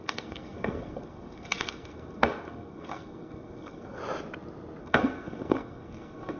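Close-up crunching of a crispy fried corn taco shell being bitten and chewed: a series of sharp crackles, the loudest about four and a half seconds in.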